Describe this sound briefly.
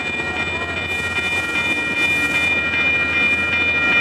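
FrontRunner commuter train's bi-level coaches rolling through a grade crossing, with a steady low rumble and clacking of wheels on rail.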